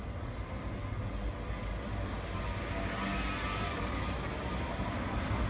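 Street traffic passing close: a motor scooter goes by about two and a half to three and a half seconds in, followed by a car, over a steady traffic rumble.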